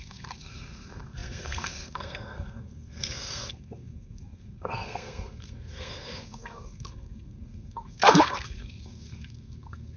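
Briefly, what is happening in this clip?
Hands sloshing and splashing in a shallow hole of muddy water, with squelching mud and dripping.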